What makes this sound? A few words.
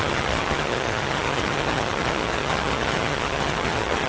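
rushing water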